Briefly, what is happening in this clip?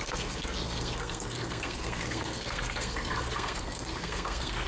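Whole chickens deep-frying in hot oil: a steady sizzle dotted with many small crackling pops.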